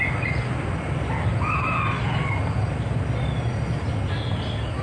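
A rooster crowing faintly, one call about two seconds in, over a steady low hum.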